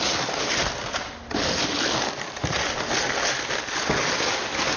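Black paper wrapping being torn and crumpled off a cardboard box, a continuous crackling rip with a short pause, and two sharp knocks from the box being handled.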